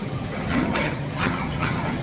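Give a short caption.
SMT pick-and-place machines running: a steady machine hum with frequent irregular sharp clicks and clacks from the placing head and component feeders.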